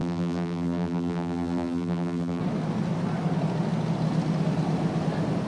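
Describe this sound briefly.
A river boat's engine running at a steady drone, heard from aboard, with water rushing along the hull.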